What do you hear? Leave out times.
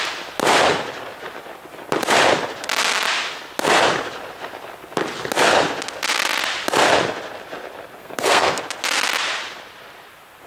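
Fireworks cake from the Vulcan Soul Crushers assortment firing shot after shot.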